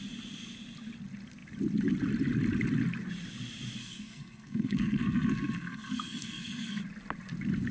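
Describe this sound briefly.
Scuba regulator breathing heard underwater: a hissing inhale through the demand valve.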